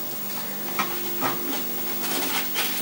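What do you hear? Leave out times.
Kittens playing on a blanket.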